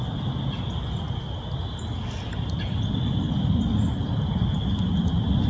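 Insects calling steadily at one high pitch, with a few faint, short bird chirps, over a low rumbling background.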